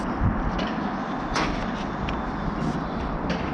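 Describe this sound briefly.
Giant swing in motion.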